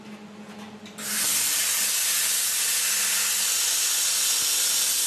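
Angle grinder cutting into steel, throwing sparks: a loud, steady, harsh hiss that starts abruptly about half a second in and holds.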